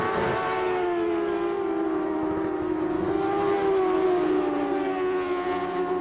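Several superbike racing motorcycles at full throttle passing one after another, their engine notes overlapping and rising and falling in pitch as they accelerate and pass.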